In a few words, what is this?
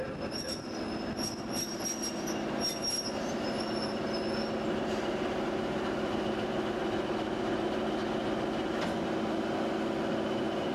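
diesel locomotive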